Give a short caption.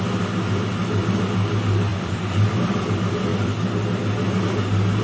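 Ford 351 Cleveland V8 with a Holley four-barrel carburettor, freshly started on fuel from its newly refitted tank, idling.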